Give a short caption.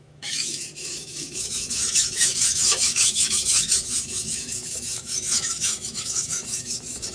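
Steel Henckels kitchen knife blade being hand-sharpened on a wet whetstone.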